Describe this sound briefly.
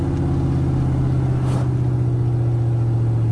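Cammed 5.3-litre V8 of a Chevy Silverado running on open long-tube headers, heard from inside the cab while driving: a loud, steady exhaust drone.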